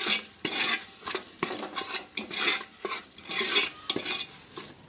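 A steel spoon stirring and scraping a thick masala paste around an aluminium pressure cooker in repeated strokes, over the sizzle of the masala frying in oil.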